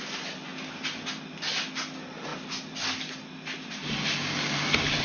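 A few soft, irregular clicks and rustles. About three and a half seconds in, a butane cartridge camping stove's burner starts to be heard running with a steady low rushing sound.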